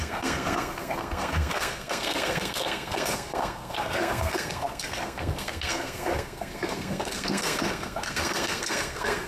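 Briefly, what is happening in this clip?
Golden retrievers eating dry kibble from stainless steel bowls: steady, irregular crunching and clicking of food against metal.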